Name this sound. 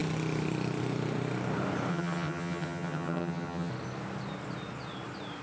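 traffic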